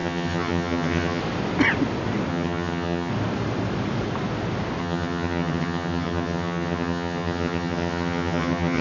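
Steady city street noise: traffic running past on a wet road, with tyres hissing. About one and a half seconds in there is one short, sharper sound.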